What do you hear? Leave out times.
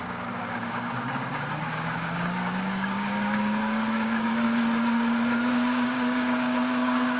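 Pampered Chef Deluxe blender motor running on speed 7.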